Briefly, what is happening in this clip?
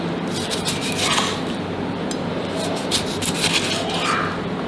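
Chef's knife slicing a lemon into rounds on a wooden cutting board, the blade knocking sharply on the board a few times, over a steady low hum.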